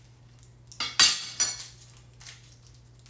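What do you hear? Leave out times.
Dry, papery onion skins crackling and crunching in irregular bursts as gloved hands peel onions, with a chef's knife cutting into the onion and knocking on a plastic cutting board now and then.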